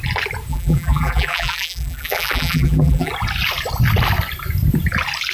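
Water splashing and sloshing around a small boat moving along a river, in uneven surges every second or so.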